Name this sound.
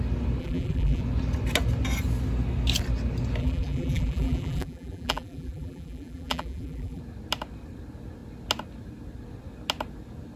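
button clicks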